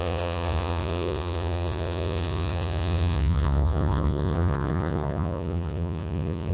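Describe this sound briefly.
Boat machinery heard underwater: a steady low drone with held tones.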